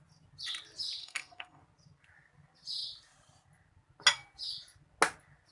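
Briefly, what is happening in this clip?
Eggs cracked one at a time against a bowl rim.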